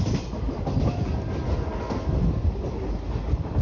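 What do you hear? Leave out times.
Diesel-hauled passenger train running at speed, heard from an open coach door: a steady rumble with wind and the clatter of wheels over the rails.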